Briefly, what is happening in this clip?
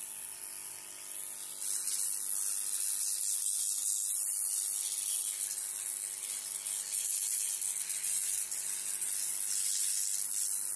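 Hot-air blower at full air, heating the laptop keyboard to drive the moisture out of it. It makes a steady high hiss of rushing air that swells and fades as the nozzle sweeps back and forth over the keys, over a faint low hum.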